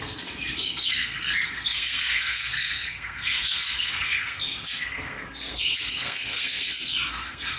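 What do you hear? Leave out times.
Pacific parrotlet giving short, high chirps and squawks over and over, in clusters with brief gaps.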